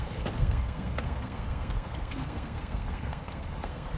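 Rain falling steadily on wet ground, with scattered sharp drip ticks and a low rumble underneath.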